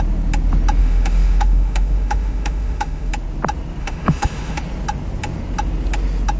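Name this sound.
turn signal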